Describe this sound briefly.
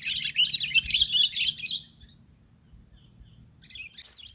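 Sooty-headed bulbuls (kutilang) chattering in rapid runs of harsh chirps.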